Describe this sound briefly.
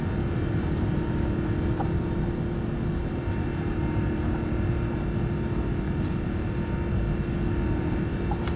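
Airbus A380's Rolls-Royce Trent 900 turbofan engines at high thrust as the aircraft climbs out just after takeoff, heard from inside the cabin over the wing: a steady loud roar with several steady droning fan tones running through it.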